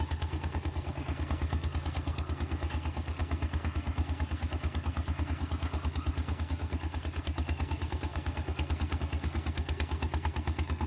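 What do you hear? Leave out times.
Single-cylinder diesel engine of a two-wheel walking tractor running under load through a loud, open straight exhaust pipe while plowing. It gives a rapid, steady, even popping beat.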